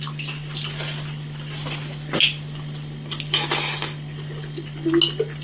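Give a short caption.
Cutlery clinking and scraping on a dish of noodles during eating: scattered light knocks and scrapes.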